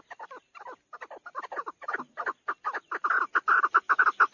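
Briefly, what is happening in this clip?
Chukar partridge calling.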